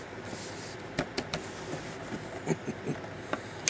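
Light handling noise: a dozen or so scattered clicks and taps, as the toy box is moved and the camera reached for, over the steady whir of a box fan.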